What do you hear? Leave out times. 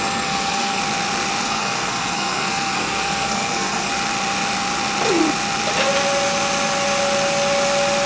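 Small electric motors of a homemade toy borewell drilling rig running with a steady whirring whine.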